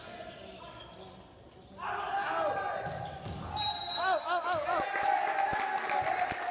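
Volleyball rally in an echoing gym: sharp thuds of the ball being struck. About two seconds in, loud shouting and cheering voices break out.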